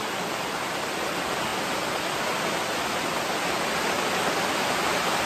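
Steady rain falling on a tent canopy roof, an even hiss that grows slightly louder toward the end.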